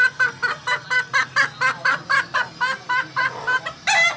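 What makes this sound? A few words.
chicken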